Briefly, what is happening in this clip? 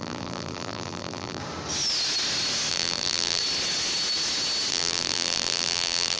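Hypertherm HyPerformance plasma torch on a CNC cutting table.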